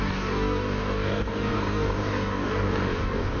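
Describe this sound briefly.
Four-stroke dirt bike engine running under way, its pitch dropping and climbing several times as the throttle and gears change.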